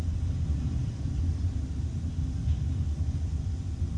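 Norfolk Southern double-stack intermodal freight train rolling past, a steady low rumble heard muffled from inside a vehicle's cabin.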